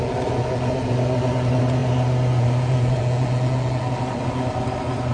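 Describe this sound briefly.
A steady low mechanical hum, with several steady higher tones above it, unchanging throughout.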